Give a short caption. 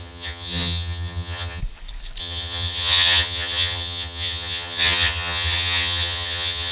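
Utility knife cutting asphalt shingles along a roof valley.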